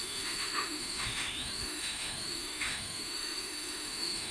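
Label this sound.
RC toy motor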